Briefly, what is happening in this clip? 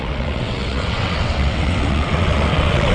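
Boeing 737 jet airliner flying low overhead on final approach with its landing gear down. Its jet engines make a rushing noise that grows steadily louder as it nears.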